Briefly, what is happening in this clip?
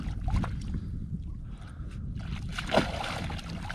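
Water sloshing and splashing in irregular surges as someone wades through a shallow rock pool, with wind rumbling on the microphone underneath.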